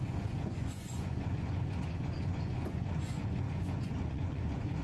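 A converted bus's diesel engine running steadily, heard from inside the driver's cab, with a few short air hisses from the brakes, about a second in and twice more past the middle.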